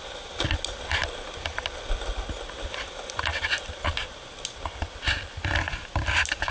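Skateboard wheels rolling on asphalt with a low rumble, broken by several sharp clacks.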